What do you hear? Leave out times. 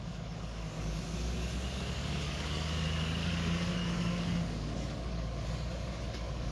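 Diesel engine of a JCB backhoe loader running under load as its front bucket pushes soil.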